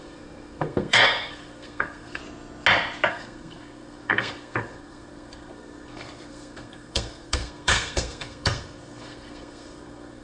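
Kitchen utensils knocking and clattering: a metal loaf pan and a wooden rolling pin set down and moved on a wooden cutting board and counter. The sharp knocks come in two groups, the loudest about a second in and a second flurry near the end.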